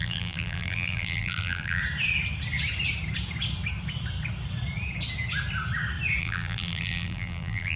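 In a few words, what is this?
birds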